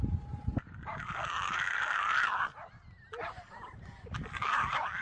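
French bulldog giving long, wavering, raspy cries: a long one, a short one, then another long one. A brief low rumble comes first.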